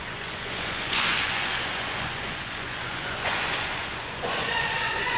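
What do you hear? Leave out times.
Sounds of a team game.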